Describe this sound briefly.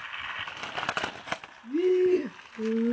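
Thomas Volcano Drop playset's steam effect hissing steadily, with fine clicks and rattles.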